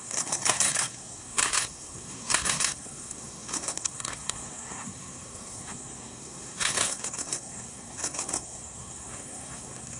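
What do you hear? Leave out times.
Steady high-pitched insect drone in the scrub.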